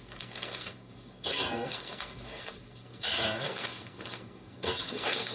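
Frozen chicken wings dropped one at a time into an air fryer's non-stick basket: three sharp knocks about a second and a half apart, with the crinkle of the plastic freezer bag.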